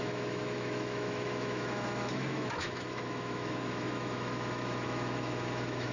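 Hydraulic pipe-pulling machinery for trenchless sewer replacement running with a steady hum, with one short sharp knock about two and a half seconds in.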